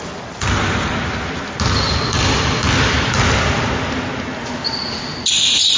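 A basketball bounced on a hardwood court, five times, the last four about half a second apart, each bounce echoing in a large gym: a free-throw shooter's dribble before the shot. Near the end, rubber shoe soles squeak on the court as players move for the rebound.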